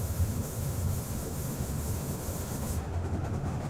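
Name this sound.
miniature train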